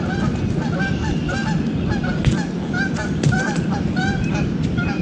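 Geese honking over and over, several calls overlapping, with a sharp click a little under two and a half seconds in and a fainter one about a second later.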